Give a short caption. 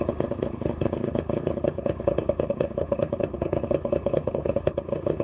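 1973 Johnson 50 hp two-stroke outboard engine, cowling off, running steadily with a fast, even firing beat.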